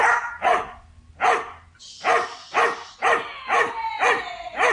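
Dog barking repeatedly: about nine sharp barks, spaced roughly half a second to a second apart.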